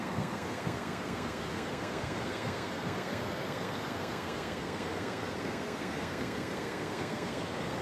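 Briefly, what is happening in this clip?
Steady rush of a mountain river running over rocks.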